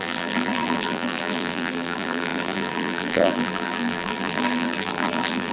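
Water running steadily from a handheld shower wand into a bathtub.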